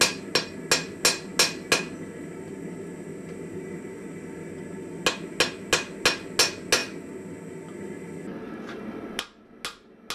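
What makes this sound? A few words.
hammer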